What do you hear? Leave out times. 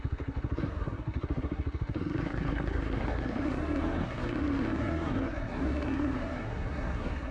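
Voge 300 Rally's single-cylinder engine pulsing along at low speed.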